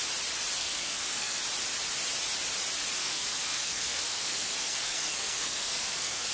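Television static: a steady, loud, even white-noise hiss, brightest in the treble.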